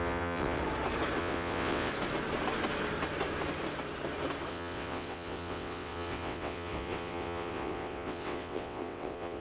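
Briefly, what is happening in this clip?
Diesel-hauled sightseeing train passing on a rural single-track line: engine running under the steady rush and clatter of wheels on rail, heard in two separate passes with an abrupt cut between them.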